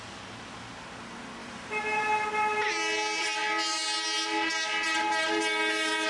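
Vehicle horn sounding long, sustained multi-tone blasts that start about two seconds in, with a pitch drop about a second later and brief breaks between blasts.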